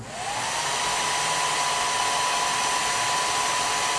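Revlon hair dryer switched on: its motor whine rises over the first half second, then holds steady over the rush of the air.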